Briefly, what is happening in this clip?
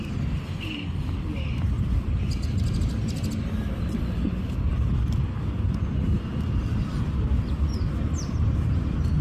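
Open-air ambience dominated by a steady low rumble that rises and falls, with a few faint high chirps over it.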